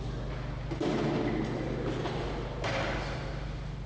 Cleaning the gallery before the opening of the exhibition.
Ústí nad Labem-město, Czech Republic, 12 September 2012